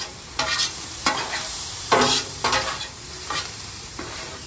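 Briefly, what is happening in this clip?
Metal spatula scraping across a flat-top griddle, pushing and turning diced peppers and onions, in about a dozen short strokes at uneven intervals. Under the strokes the vegetables sizzle steadily in butter.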